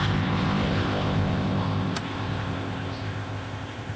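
A passing motor vehicle's low engine hum with road noise, fading away over the first two seconds as it drives off. A faint click comes a little after two seconds in.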